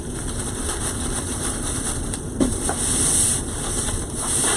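Rustling and crinkling of an artificial floral pick and deco mesh being handled as the pick is worked into a wreath and secured with its ties, with a few light ticks.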